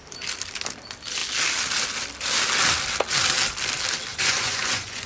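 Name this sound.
pouring liquid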